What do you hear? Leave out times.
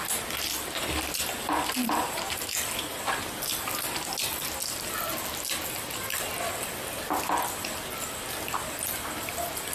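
Close-up eating sounds of a person eating rice and fried fish by hand: chewing with irregular mouth clicks and smacks, a few louder than the rest.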